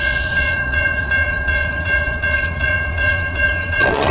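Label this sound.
crossing bell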